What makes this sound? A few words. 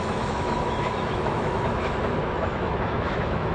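steam train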